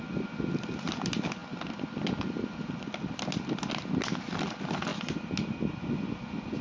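Clear plastic bag crinkling and crackling in irregular bursts as a hand squeezes and turns it, over a steady low rumble.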